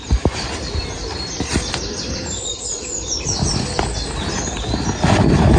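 Small woodland birds singing at dawn: many short, high chirps that fall in pitch. Under them are a few sharp clicks and the rustle of tent fabric and gear being packed, with the rustle growing louder near the end.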